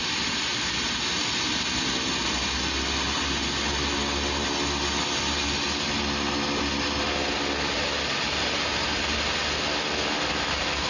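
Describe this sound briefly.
Small plane's propeller engines running steadily, a loud rushing noise with tones that slowly slide up and down in pitch.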